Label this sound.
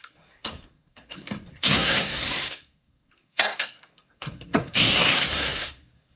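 impact wrench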